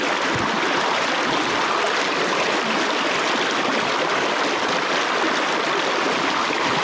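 Steady rush of stream water flowing over rocks, an even, unbroken sound.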